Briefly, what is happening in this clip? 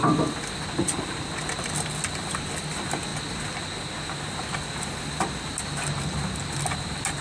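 Golden hamster moving inside plastic tube pods: scattered light clicks and scratches of claws on plastic.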